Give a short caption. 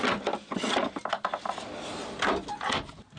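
Irregular handling noises: rustling, clicks and knocks as things are moved about and set down, with no steady rhythm.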